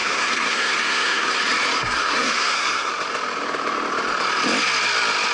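Dirt bike engine revving while riding a trail, its pitch rising and falling with the throttle several times. A dull thump comes about one and a half seconds in.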